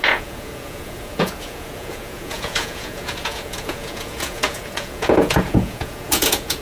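Clicks and knocks of hands handling a cartridge fuse and test gear on a workbench, with a cluster of heavier knocks about five seconds in and a short clatter just after.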